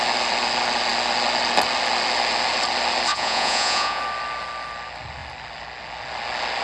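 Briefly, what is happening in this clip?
Philips D1835 Compass radio's speaker hissing with static between stations as the dial is tuned. Brief whistling tones come and go and the noise swells now and then.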